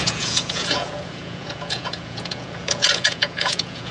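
A few sharp metallic clicks and clinks near the end, from a loose bolt and tools being handled while working on the airbox bolts, over a steady low hum.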